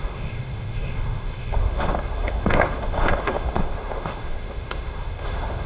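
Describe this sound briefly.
Birds singing in short repeated chirping phrases.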